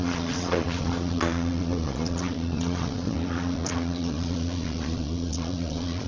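A few faint clicks and taps from handling the wiper arms and plastic windshield cowl trim, with some cloth rubbing, over a steady low hum.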